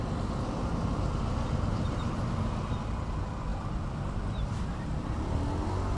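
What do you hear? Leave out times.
Motorcycle engine running at low speed in slow, dense traffic, with a steady rumble from the surrounding vehicles.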